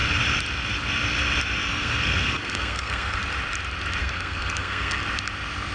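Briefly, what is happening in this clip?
Yamaha Lander 250's single-cylinder four-stroke engine running under way, heard through heavy wind noise on the microphone.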